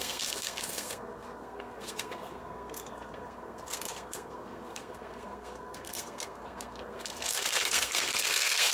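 Clear plastic piping bag crinkling and rustling as it is handled, with a few small clicks between; the loudest crinkling comes near the end.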